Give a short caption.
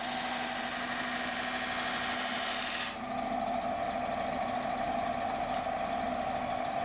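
A Blaupließtbock blade-polishing wheel spinning with a steady hum while a steel blade is held against it, with a hissing grind on top.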